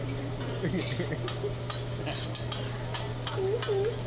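Metal spatulas scraping and clicking on a steel hibachi flat-top griddle as fried rice is stirred and chopped, in quick irregular strokes over the sizzle of the rice frying. A steady low hum runs underneath.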